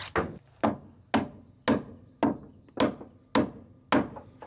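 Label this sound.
hammer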